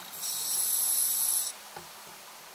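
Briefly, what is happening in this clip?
Scuba diver breathing through a regulator underwater.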